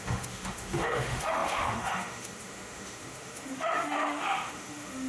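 A dog barking in two short runs of about three barks each, about half a second in and again about three and a half seconds in.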